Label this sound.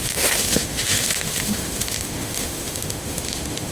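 plastic bag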